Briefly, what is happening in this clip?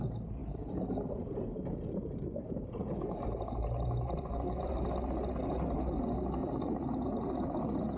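Wind rushing over the microphone in flight under a paramotor.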